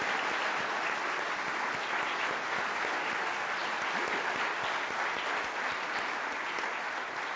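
Audience applauding, many people clapping steadily, easing off slightly near the end.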